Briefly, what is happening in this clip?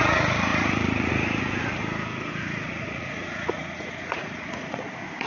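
A motor vehicle passing along the street.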